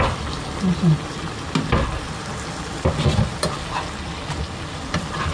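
Cubed eggplant and carrot sizzling in a frying pan while being stir-fried, with a metal spoon clacking against the pan a few times.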